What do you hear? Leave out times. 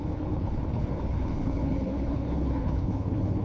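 MAN Lion's City NÜ 273 city bus with a Voith automatic gearbox, its diesel engine and drivetrain running under changing load.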